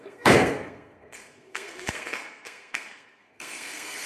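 A loud firecracker bang about half a second in, followed by several smaller sharp cracks. Then, about three and a half seconds in, a steady hiss sets in: an anar (flower pot) ground fountain spraying sparks.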